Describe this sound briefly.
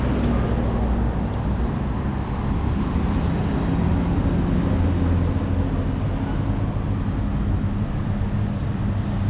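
City street traffic: car and bus engines running and passing in a steady low rumble.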